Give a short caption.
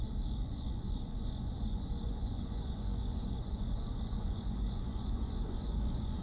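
Insects chirping in a steady pulsing chorus, high-pitched and unbroken, over a low steady rumble.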